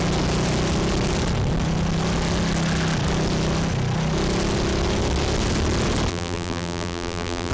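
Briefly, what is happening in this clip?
Go-kart engine heard on board at full throttle, loud. Its pitch climbs slowly along the straights and falls away several times as the kart slows for corners. A steady rushing hiss runs over it.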